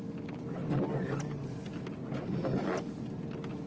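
Steady low drone of a vehicle cabin while driving on a snowy road, with two brief louder sounds about a second in and near three seconds.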